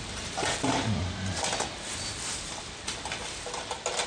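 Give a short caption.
Thin plastic bag crinkling and rustling in hands as a toy train carriage is unwrapped, with sharper crackles now and then.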